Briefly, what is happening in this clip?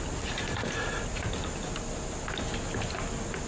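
Scattered light clicks, taps and scrapes of hands fitting a carburetor onto a chainsaw's black plastic housing and rubber intake manifold, over a faint steady high hum.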